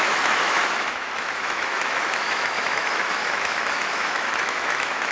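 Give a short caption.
Audience applauding.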